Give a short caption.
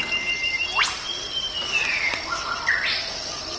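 Evening creek ambience: a steady high insect drone, with a few whistled bird calls that glide up and down.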